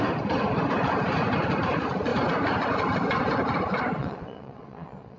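Container ship's steel bow grinding into a concrete quay wall: a loud, rough, continuous grinding that dies away about three and a half seconds in.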